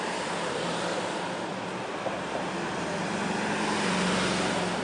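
Street traffic with a low engine hum; a vehicle passes on the road, growing louder to a peak about four seconds in and then easing off.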